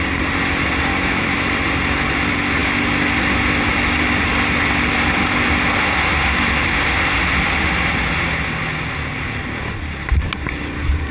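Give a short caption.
ATV engine running under way.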